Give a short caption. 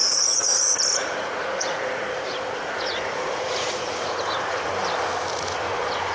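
Open-field ambience of insects chirping.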